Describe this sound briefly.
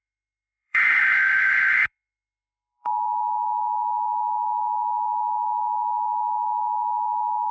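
Emergency Alert System tones.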